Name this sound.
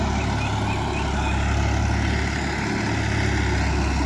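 tractor engine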